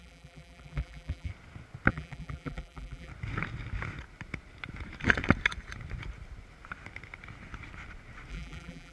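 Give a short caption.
Shallow river water splashing and sloshing around a wading angler's legs and hands.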